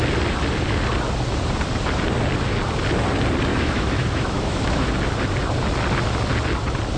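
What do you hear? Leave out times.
Steady rush of airflow buffeting the microphone of a camera mounted on the outside of a sailplane gliding in to land, heavy and rumbling in the low end, with no engine note.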